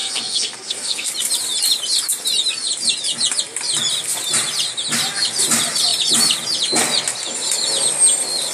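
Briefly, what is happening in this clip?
A brood of chicks peeping nonstop, many short high chirps overlapping, while the mother hen clucks low now and then.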